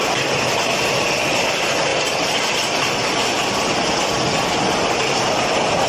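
Steady mechanical noise of a hot-forging steel-ball rolling mill running, with a few faint clicks.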